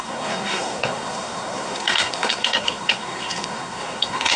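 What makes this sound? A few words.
plastic case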